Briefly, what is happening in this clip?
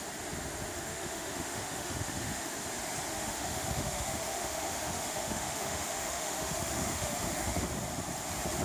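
Steady rush of a swollen river in spate, with wind buffeting the microphone.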